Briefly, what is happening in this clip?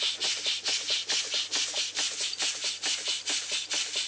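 Schoenner Lipsia toy steam engine running steadily.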